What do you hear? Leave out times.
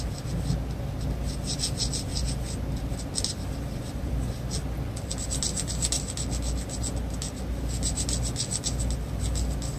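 Prismacolor colored pencil shading on paper, faint and scratchy.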